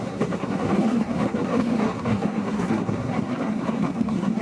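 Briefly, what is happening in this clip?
Steady engine drone and running noise of an intercity coach bus heard from inside its cabin while driving, with light clicks and rattles from the cabin fittings.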